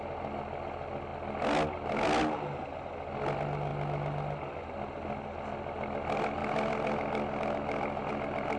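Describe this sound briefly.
John Deere 6820 tractor's six-cylinder diesel engine running, its note stepping up and down several times.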